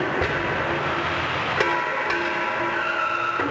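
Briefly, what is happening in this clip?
Combat robots running in an arena.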